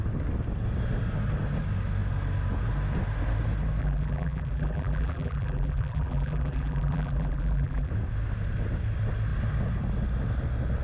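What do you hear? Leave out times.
Motorcycle engine running under way, its pitch shifting up and down with the throttle through the bends, with wind noise on the microphone.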